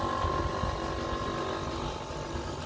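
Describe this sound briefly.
Dinghy's small outboard motor running at a steady pitch, growing slowly fainter as it pulls away.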